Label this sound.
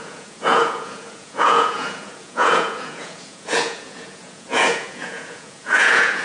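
breathing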